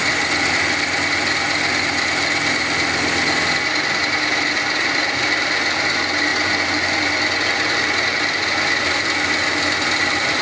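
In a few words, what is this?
milling machine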